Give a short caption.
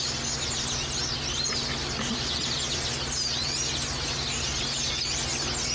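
A flock of white-eyes (pleci, Zosterops) chirping and singing without a break, many short high chirps overlapping, over a steady hiss and low hum.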